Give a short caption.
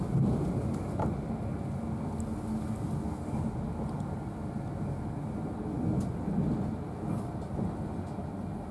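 Interior of an InterCity 225 passenger coach running at speed: a steady low rumble of wheels on rail.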